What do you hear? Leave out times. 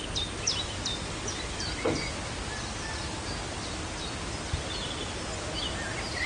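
Songbird singing over a steady outdoor hiss.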